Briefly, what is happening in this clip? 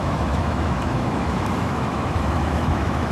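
Steady outdoor traffic noise, a low even rumble of vehicles.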